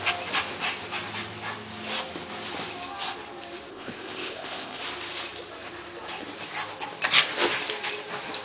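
Small dog play-fighting a large plush toy: the dog's vocal sounds mixed with quick scuffling and rubbing of fur against plush, in short, busy bursts, loudest about seven seconds in.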